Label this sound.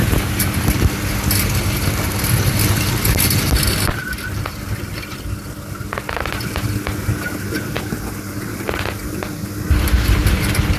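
model train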